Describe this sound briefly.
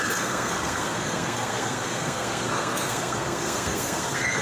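Metal spoon and fork clinking against a bowl now and then over the steady din of a busy food court's background chatter.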